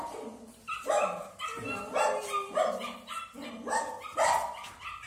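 Dog barking repeatedly, a run of short, loud barks about every half second to a second.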